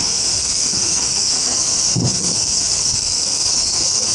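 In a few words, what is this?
pig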